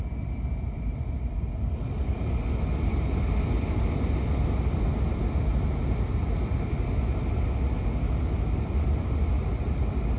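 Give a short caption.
Running noise of an N700S Shinkansen at speed, heard inside the passenger cabin in a tunnel.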